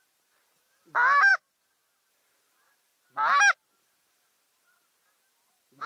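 Four loud single goose honks, about two seconds apart, the last one coming a little later; each honk is short and rises then falls in pitch, with near silence between them.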